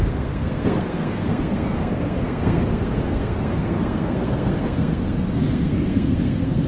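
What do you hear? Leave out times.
Steady wind buffeting the microphone, with ocean surf washing behind it.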